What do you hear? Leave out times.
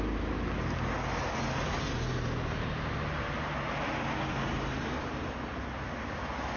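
Porsche 911s driving slowly past one after another, their flat-six engines running at low revs. Each car's engine note swells as it comes close and fades as it moves away, with several going by in turn.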